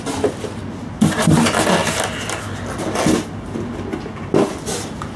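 Packaging being handled as a polystyrene foam insert is lifted out of a cardboard box: scraping and rustling, then two sharp knocks in the second half.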